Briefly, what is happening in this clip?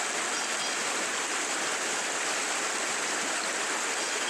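Shallow mountain river running over rocks and riffles: a steady, even rush of flowing water.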